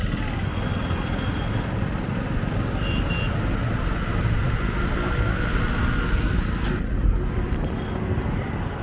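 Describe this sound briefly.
Street traffic heard from a moving vehicle: a steady low rumble of engines and road noise, with short vehicle horn beeps.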